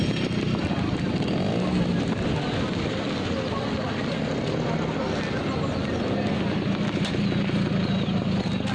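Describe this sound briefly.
Street traffic.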